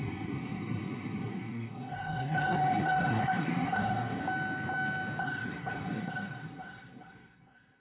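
Low rumble of a KRL electric commuter train at a station platform. About two seconds in, a steady high-pitched tone with a light pulse about twice a second sets in over it, then slowly fades out near the end.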